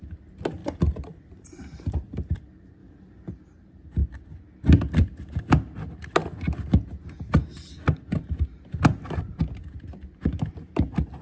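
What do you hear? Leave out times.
Irregular plastic knocks and clicks as a new drain pump is pushed into a Bosch dishwasher's sump housing and twisted to lock its tab.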